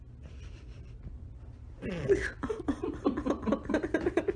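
A person laughing, starting about one and a half seconds in: a quick, even run of short 'ha' sounds.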